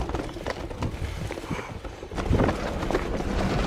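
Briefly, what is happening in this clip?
Mountain bike descending a rough forest trail: steady rolling noise and rattle from tyres and bike.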